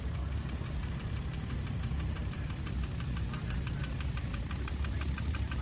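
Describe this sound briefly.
Small vintage tractor engines running at low speed as the tractors drive past one after another, a steady low engine note.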